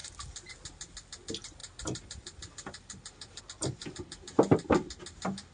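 A few sharp knocks on a small wooden fishing boat as a handline is worked over the side. The loudest is a quick pair about three-quarters of the way through, over a faint, steady, rapid ticking.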